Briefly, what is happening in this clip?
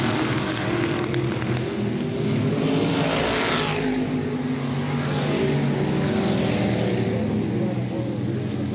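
A field of dirt-track stock cars racing at speed, several engines revving together.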